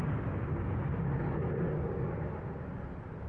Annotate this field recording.
Recording of Royal Air Force 100th Anniversary Flyover, Tudor Road, Hackney, 10.07.18. Starts off with quieter plane formations, building to very loud.